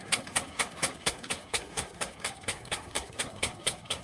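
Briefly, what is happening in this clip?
Old 7 HP single-cylinder flywheel diesel engine running steadily, driving a 4-inch borewell water pump.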